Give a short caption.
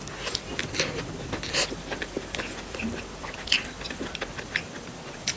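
Close-miked eating sounds: biting into and chewing soft, sticky xue mei niang (cream-filled glutinous rice mochi), with many small mouth clicks and lip smacks and a few brief hissy bursts.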